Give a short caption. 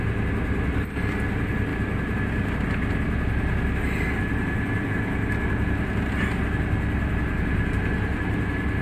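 Fishing boat's engine running steadily, a low even drone with a thin high whine held on one note.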